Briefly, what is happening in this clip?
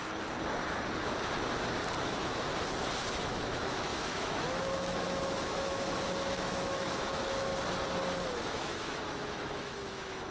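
Radio-controlled model airplane in flight, heard from a camera on board: a steady motor-and-propeller whine over loud wind rush. The whine drifts a little in pitch with the throttle.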